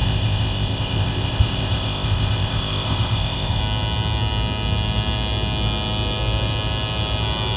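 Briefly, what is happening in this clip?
Tattoo machine buzzing steadily as red ink is tattooed into the skin of the hip.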